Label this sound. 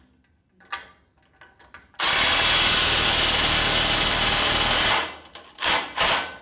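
impact wrench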